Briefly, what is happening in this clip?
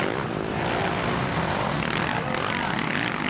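Motocross motorcycle engines revving hard as the bikes race past, the pitch rising and falling with the throttle and gear changes.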